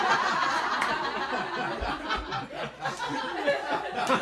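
A small audience laughing loudly together, several people at once, with some talking mixed in.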